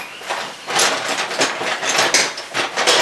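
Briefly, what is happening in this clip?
Scissors cutting and scraping along the packing tape and cardboard seam of a large shipping box, a long run of short scratching and snipping sounds.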